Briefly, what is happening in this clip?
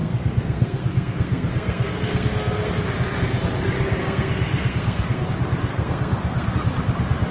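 A low engine rumble running steadily with a fast, even pulse.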